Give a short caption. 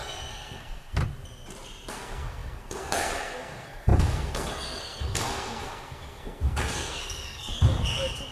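Squash being played.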